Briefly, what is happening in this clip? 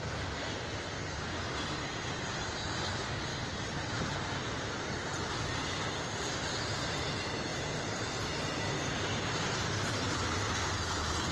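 Norfolk Southern intermodal freight train's double-stack container well cars rolling past, steel wheels running steadily on the rails.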